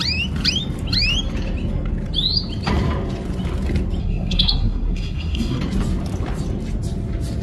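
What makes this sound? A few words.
canary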